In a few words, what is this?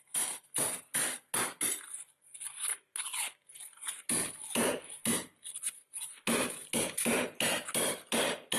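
frost scraping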